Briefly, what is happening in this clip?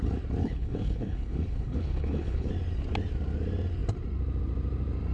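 Yamaha MT-01's 1670 cc V-twin engine running as the motorcycle rides slowly through city traffic, a steady deep rumble with a few short clicks.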